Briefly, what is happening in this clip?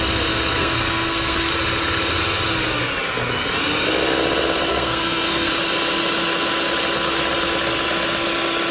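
Electric hand mixer running steadily, its beaters whipping an egg batter in a mixing bowl.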